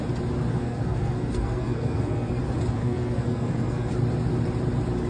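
A motor running with a steady, unchanging hum over a noisy background, with a few faint clicks.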